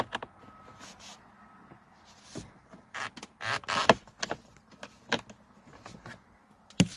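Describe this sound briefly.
A hand screwdriver turning out a screw from the plastic instrument cluster hood of a Mazda 6: scattered small clicks and scrapes of the tool against the screw and trim.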